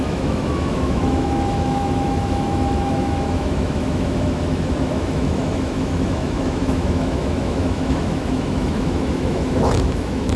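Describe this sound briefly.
Alstom Dubai Metro train heard from inside the carriage, slowing into an underground station.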